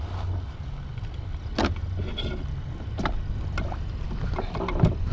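Steady low rumble of wind and water around a small wooden fishing boat, with a few sharp knocks: one about two seconds in, others near three and five seconds.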